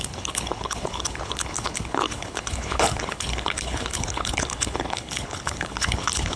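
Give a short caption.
Dog eating ground turkey close to the microphone: irregular chewing, smacking and mouth clicks.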